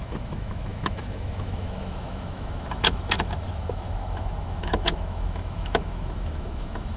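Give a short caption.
Scattered light clicks and taps of a hand screwdriver and a plastic cover as the side cover of a trolling-motor mount is seated and screwed back on, over a steady low hum.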